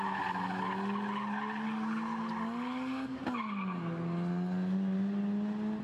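Mazda RX-8's two-rotor rotary engine revving hard under load, with tires squealing through a turn at the start. The engine note climbs slowly, drops sharply about halfway through with a click, then holds and slowly climbs again.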